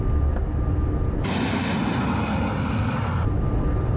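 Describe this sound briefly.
Airliner cabin noise during takeoff: a loud, steady rumble of the engines and the wheels on the runway.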